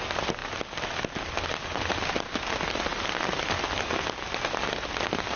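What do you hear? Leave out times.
Heavy, steady rain, with many separate drops striking close by.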